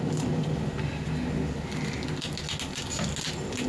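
Pomegranate being broken apart by hand, its arils dropping into a plastic colander: a quick run of light clicks and ticks starting about two and a half seconds in, over a low steady hum.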